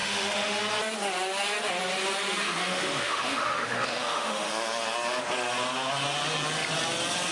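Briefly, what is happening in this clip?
Racing go-kart engines revving hard, the pitch climbing and dropping again and again as the karts accelerate and lift through the corners, with more than one engine heard at once.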